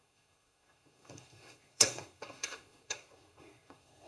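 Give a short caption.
Long wrench clicking and knocking inside the hollow agitator of a top-load washing machine as the agitator's retaining bolt is screwed down: a few separate clicks.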